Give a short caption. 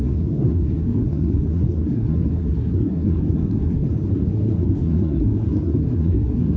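Boeing 737 cabin noise during the takeoff roll and climb-out: the jet engines at takeoff power and the airframe give a loud, steady, deep rumble that holds unchanged through liftoff.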